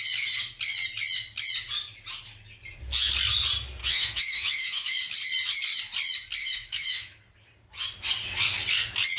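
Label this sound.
conure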